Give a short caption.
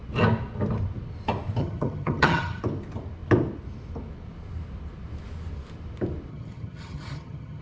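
Irregular metal clunks and knocks, some with a short ring, as a CV axle is worked by hand into the car's differential.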